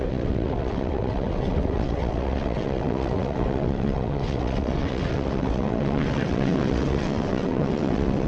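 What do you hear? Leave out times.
The B40 electric train pulling away and picking up speed, heard from a car window.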